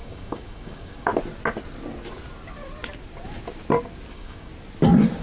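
Scattered light knocks and clicks of objects being handled, with one louder thump a little after four and a half seconds in.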